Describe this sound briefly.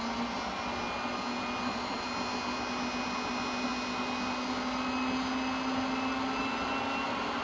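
Electric suction fan of a home-built wet scrubber starting up and drawing air through its salt-water tanks.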